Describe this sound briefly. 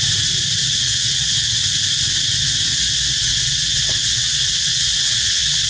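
Insects calling in a dense, steady, high-pitched chorus without a break.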